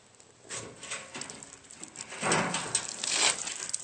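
A homemade drain valve, a threaded steel bolt with a tapered end, being unscrewed from the bottom outlet of a water-filled tank, with small metal clicks. From about two and a half seconds in, water starts to run out of the opened valve and splash onto gravel.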